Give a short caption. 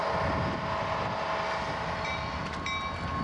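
Diesel locomotives of a rail-lifting work train running, a steady loud drone.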